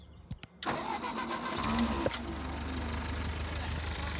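Ford 8N tractor's four-cylinder flathead engine being cranked by the starter a little under a second in, catching after about a second and settling into a steady idle.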